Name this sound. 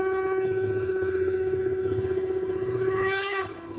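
conch shell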